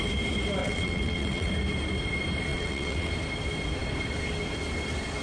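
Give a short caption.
Singapore MRT train running along the track with a steady high-pitched wheel squeal in two tones over a low rumble, slowly growing quieter.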